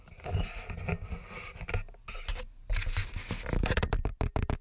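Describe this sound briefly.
Handling noise on the camera's microphone.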